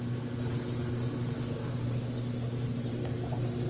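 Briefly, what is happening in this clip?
Forced-air furnace running with a steady low electric hum over a soft airy rush.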